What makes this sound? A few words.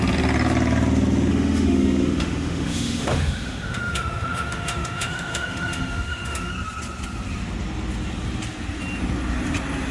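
truck engine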